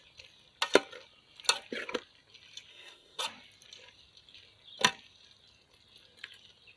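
Metal ladle knocking and clinking against the side of an aluminium cooking pot while stirring a stew: a handful of separate sharp knocks, the loudest about a second in and about five seconds in.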